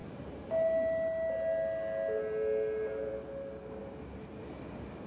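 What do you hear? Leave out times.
Metro station platform ambience: a steady low rumble.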